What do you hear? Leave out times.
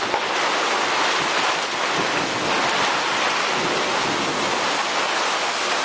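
Heavy rain pouring down on a moored sailboat's canvas cockpit enclosure and deck, a steady dense hiss.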